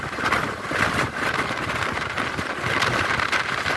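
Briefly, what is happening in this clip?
Passenger train coaches running at speed, heard from a coach window.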